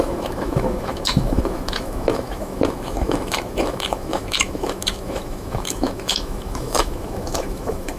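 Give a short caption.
Close-miked chewing and biting of crisp raw green mango, with irregular crunches and clicks throughout.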